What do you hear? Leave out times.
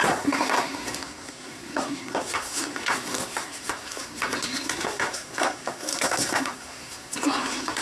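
Irregular small clicks, taps and rustles of hand work: thin wire being threaded and twisted around the fan heater's heating-element block, with pliers and cutters handled on a tabletop.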